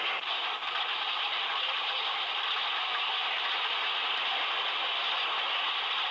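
A train running along the track: a steady, even noise with no clear beat and no letting up.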